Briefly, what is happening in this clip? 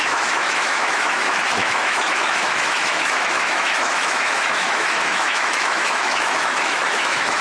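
Audience applause, steady and sustained, starting suddenly right after a speech ends.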